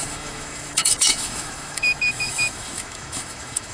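Two sharp clicks about a second in as a digging tool strikes stony soil, then four quick high-pitched beeps from a metal detector about two seconds in, signalling a metal target in the hole.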